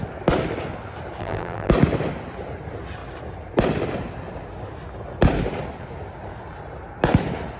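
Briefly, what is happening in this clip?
A 16-shot 500-gram repeater cake ('Tribal') firing.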